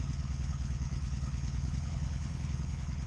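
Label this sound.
motorcycle engine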